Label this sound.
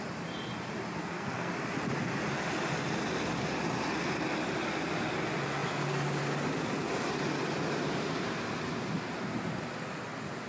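noise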